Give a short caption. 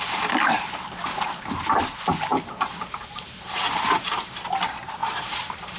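Irregular knocks and bumps of handling on a small fishing boat.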